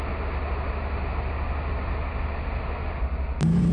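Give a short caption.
Jeep SUV engine revving hard while its wheels spin in deep mud.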